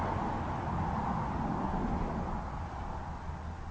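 Steady outdoor background noise, a low rumble under an even wash with no distinct events, easing slightly near the end.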